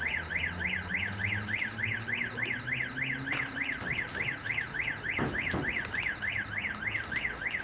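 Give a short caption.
Car alarm sounding a fast, evenly repeating warbling siren.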